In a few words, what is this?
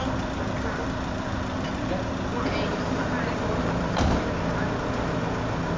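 knock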